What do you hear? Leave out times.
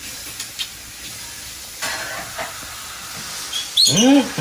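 Pet parrots on a person's shoulders and chest.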